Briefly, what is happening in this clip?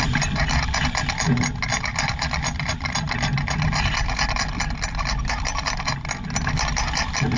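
Wind buffeting the microphone over the rush of water along the hull of a small sailboat under way, a steady rumble and hiss with no clear events.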